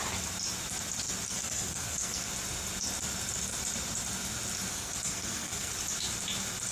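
Potato zrazy frying in sunflower oil in a skillet: faint sizzling with many small, irregular pops and crackles of the hot oil.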